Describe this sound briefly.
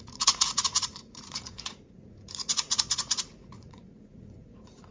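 Plastic candy toy being handled: three short bursts of rattling and clicking.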